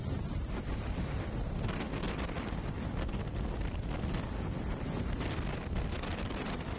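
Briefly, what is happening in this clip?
Wind blasting across the microphone while riding at road speed: a steady, dense rush with constant flutter.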